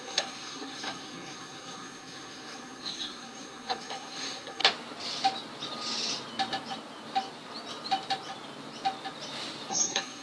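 Soldering-iron tip used for wood burning, tapping and dotting on a wooden board: faint, irregular light ticks, some with a brief ring. A few short high chirps come in between.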